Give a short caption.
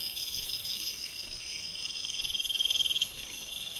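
Crickets chirping in a night-time chorus.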